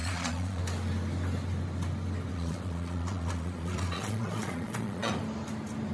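A steady low machine hum, with a few scattered light metallic clicks and one sharper knock near the end as hands work a bearing collar on a splined gearbox main shaft.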